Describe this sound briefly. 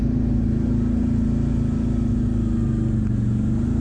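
Can-Am Outlander XMR 570 ATV's V-twin engine running under throttle, its revs rising and falling over and over.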